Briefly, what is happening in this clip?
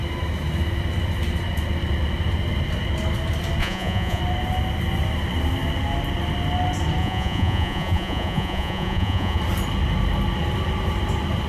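Interior running sound of a JR East E721-1000 series electric train accelerating, its Mitsubishi IGBT VVVF inverter and traction motors giving a steady high whine over the low rumble of the wheels.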